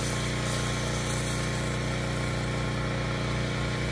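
Pressure washer running steadily with a foam cannon spraying soap: a constant engine hum under the hiss of the spray.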